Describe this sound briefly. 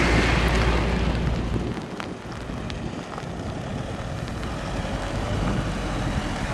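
Pickup trucks driving along a dirt track.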